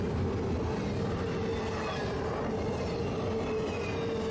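Double-stack intermodal container train rolling past at close range: the steady running noise of steel wheels on rail, with a steady tone through it and faint high wheel squeals.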